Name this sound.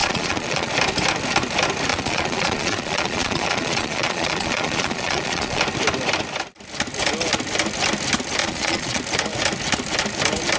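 stationary engine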